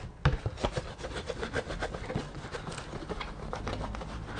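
A cloth rag rubbing and wiping over a polycarbonate (Lexan) RC buggy body shell, heard as an irregular run of scuffs and light ticks.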